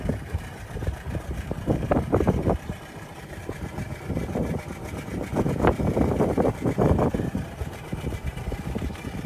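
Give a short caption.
Wind buffeting the microphone in irregular gusts over open water, over a low, steady rumble.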